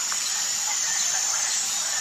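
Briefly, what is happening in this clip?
Food frying in a pan.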